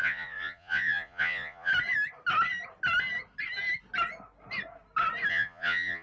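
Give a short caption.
Several puppies yipping, whining and barking without a break, their high calls overlapping.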